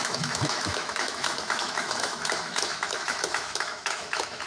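Small audience applauding: many hands clapping together in a dense patter, sparse enough that single claps stand out, thinning out near the end.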